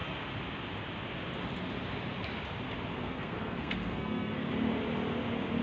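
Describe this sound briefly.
Steady outdoor noise of nearby road traffic, a continuous rumble and hiss with no distinct events.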